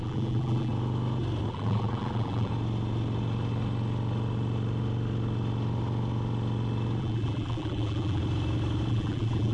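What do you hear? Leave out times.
Motorcycle engine running at a steady road cruise.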